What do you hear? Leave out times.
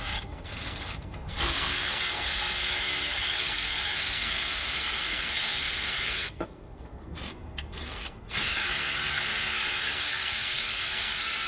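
Cordless power ratchet spinning bolts under the car, running in three long spells.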